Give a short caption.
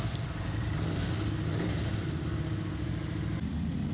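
Cruiser motorcycle engine running at low revs as the bike is ridden slowly.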